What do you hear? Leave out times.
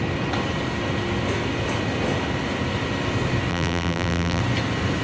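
Steady mechanical hum and rumble with a few constant whining tones, unchanging throughout.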